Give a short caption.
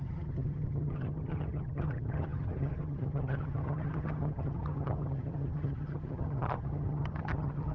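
Wind buffeting the microphone.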